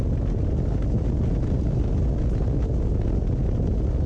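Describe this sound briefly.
Harley-Davidson Road Glide's V-twin engine running steadily at road speed, heard as a low, even rumble mixed with wind buffeting on the mounted camera's microphone.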